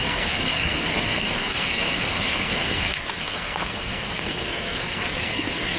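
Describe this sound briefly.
A steady hiss with faint, scattered clicks and smacks of someone eating rice and meat with their fingers and chewing.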